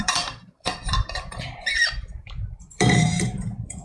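Metal water bottle being handled after a drink: scattered small clicks and clinks, with a louder sudden knock and rustle about three seconds in.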